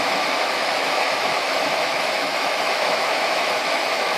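Steady rush of air past the canopy of a Schleicher ASK 21 glider in gliding flight, an even hiss with no engine.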